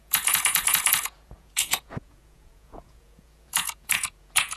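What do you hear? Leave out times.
Mechanical-keyboard key clicks simulated by the Mechvibes app as keys are typed. There are three fast runs of rapid clicks.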